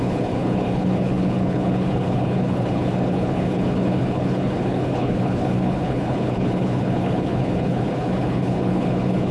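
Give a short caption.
Steady room hum with a few low held tones and a faint hiss, unchanging throughout: the background tone of the room.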